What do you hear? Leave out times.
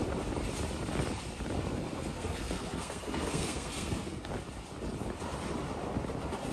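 Passenger train coach running along the track: a steady, loud rumble of wheels on rails, with wind from the open coach door buffeting the microphone.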